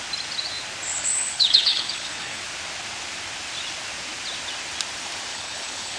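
Small birds chirping a few times, the loudest a quick run of falling high notes about one and a half seconds in, over a steady outdoor background hiss.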